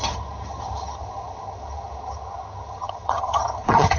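Tarot cards being handled: quiet for about three seconds, then a few light clicks and a brief, loud clatter of cards near the end.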